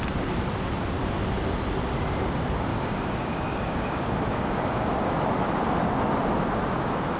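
NYC Subway G train pulling slowly into the station: a steady rumble of wheels on rail, with faint high wheel squeals coming in from about three seconds in and growing near the end.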